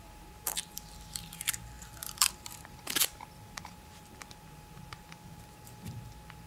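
Handling noise as a phone and its plastic wrapping are turned over in the hands: a cluster of short crackly rustles and clicks from about a half to three seconds in, then only a few faint ticks.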